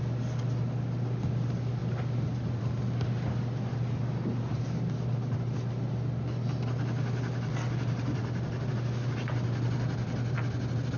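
Graphite pencil scratching on drawing paper in repeated sketching and shading strokes, over a steady low hum.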